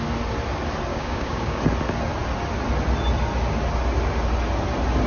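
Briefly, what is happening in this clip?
Roped hydraulic elevator car travelling upward: a steady low rumble.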